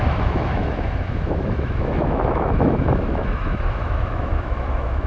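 Jet engines of an Airbus A330 at takeoff thrust, a steady rush as the airliner lifts off and climbs away, with wind rumbling on the microphone.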